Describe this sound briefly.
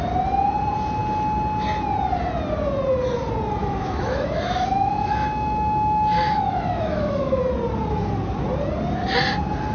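An emergency-vehicle siren wailing in a slow repeating cycle.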